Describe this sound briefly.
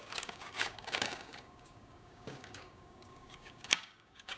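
Clear rigid plastic packaging being handled and pulled off a small speaker: a quick run of clicks and crinkles.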